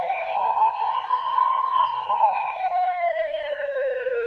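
A siren wailing in one slow sweep: the pitch rises for about the first two seconds, then falls gradually.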